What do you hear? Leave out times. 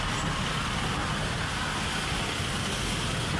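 Steady low rumble of passing street traffic.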